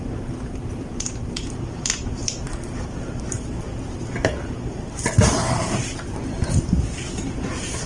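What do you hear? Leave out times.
Hand-sewing hair wefts onto a wig cap: a needle and thread worked through the hair and cap, giving scattered soft clicks and rustles.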